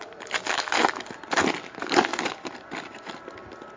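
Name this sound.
foil wrapper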